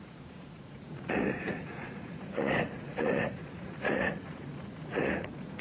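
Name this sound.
breathing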